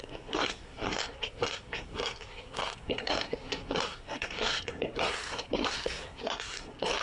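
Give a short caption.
Close-miked chewing of crispy fried chilies and seeds (chili crisp): a rapid, continuous run of sharp crunches as each mouthful is bitten and chewed.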